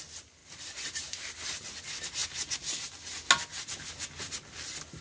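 A hand file scraping on metal in short, irregular strokes, with one sharp click about three and a half seconds in.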